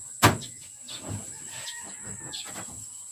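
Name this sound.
hammer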